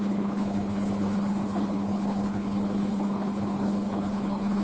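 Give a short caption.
South Western Railway Class 444 Desiro electric multiple unit pulling away.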